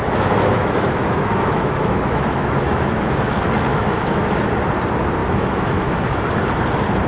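Steady, unbroken urban traffic noise: a continuous low wash of vehicles running past, with no single vehicle standing out.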